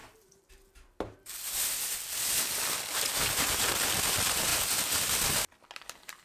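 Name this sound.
plastic bag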